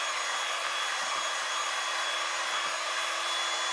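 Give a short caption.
Electric hand mixer running, its beaters creaming ghee in a plastic bowl.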